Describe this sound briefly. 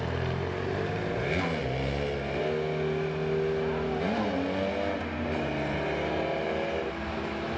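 Large-displacement motorcycle engines idling, revving and pulling away, their pitch rising and falling with the throttle, in a run of short clips with abrupt cuts between them.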